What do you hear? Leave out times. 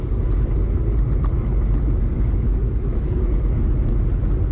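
Steady wind rush buffeting the microphone of a camera on a moving bike, with road rumble from the ride.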